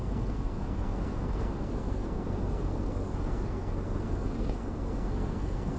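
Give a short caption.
BMW R1250 GS Adventure's boxer-twin engine running under way.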